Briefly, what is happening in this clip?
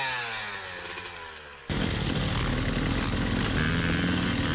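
Dirt bike engines revving and running off-road.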